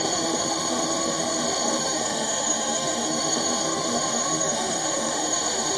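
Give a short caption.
Multirotor drone's electric motors and propellers running in flight, a loud steady drone with several held tones, heard close up from the camera carried on the drone.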